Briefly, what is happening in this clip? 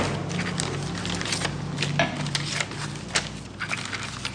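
Irregular crinkling and crackling, dense for most of the stretch.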